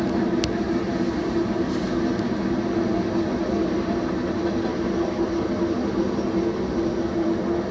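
BNSF freight train passing out of sight: a steady low rumble with a constant hum.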